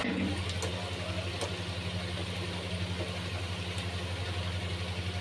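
Hot oil sizzling as mutton chops deep-fry in a pan, with a sharp metal clack about a quarter-second in as the wire spider strainer knocks the pan, and a few lighter clinks after. A steady low hum runs underneath.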